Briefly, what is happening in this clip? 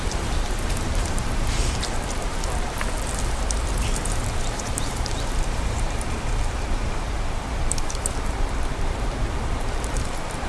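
Steady, low rumbling wind and road noise from a car driving slowly, with scattered light crackles.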